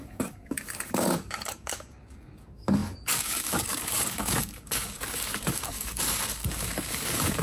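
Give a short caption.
Plastic packaging and bubble wrap crinkling and rustling as items are handled in a cardboard box.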